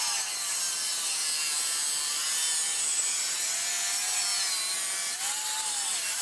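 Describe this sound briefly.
Angle grinder with a 4-inch diamond multi-purpose cutting disc slicing through square steel tube: a steady, hissing grind over the motor's whine, which sags slightly now and then as the disc bites.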